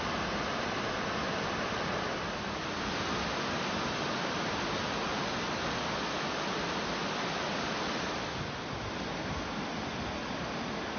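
Steady rushing of river water pouring over a low weir, an even hiss with no breaks; the higher part of the hiss eases off about three quarters of the way through.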